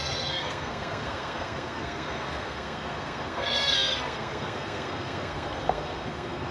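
Cat meowing twice, two high-pitched calls falling in pitch about four seconds apart, the second louder.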